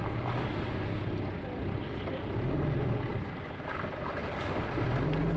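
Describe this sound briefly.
Mitsubishi Triton pickup's engine working through deep mud.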